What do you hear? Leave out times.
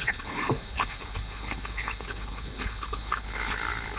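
Steady high-pitched drone of insects, with scattered short clicks and knocks below it.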